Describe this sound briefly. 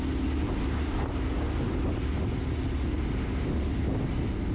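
Steady low rumble and hum of a ro-ro ferry's engines running while it lies at the linkspan, with wind buffeting the microphone.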